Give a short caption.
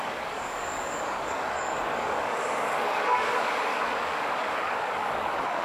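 Steady city street traffic, cars and a truck passing close by.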